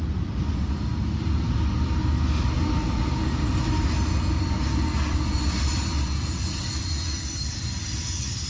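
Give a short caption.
Freight train of tank cars rolling past close by: a steady low rumble of wheels on rail.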